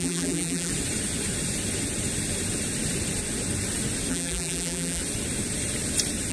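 Steady outdoor rushing noise, even and unbroken, with a thin steady high hiss above it and one faint click near the end.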